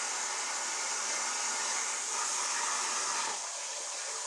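Hypertherm plasma cutter's arc cutting steel plate with a steady hiss. About three and a half seconds in the arc cuts off with a click at the end of the cut, and the air keeps hissing on as post-flow.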